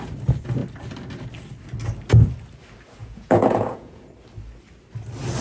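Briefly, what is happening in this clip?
Screwdriver and hands working on the steel case and power supply of a Dell Inspiron 3020 desktop: scattered clicks and knocks as the power supply's rear screws are taken out.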